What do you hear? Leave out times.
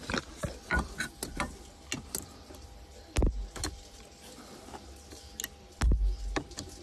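Irregular clicks, rattles and knocks of hands working at plastic and metal parts of the gearshift linkage while prying off a gearbox cable end clip, with a few heavier thumps.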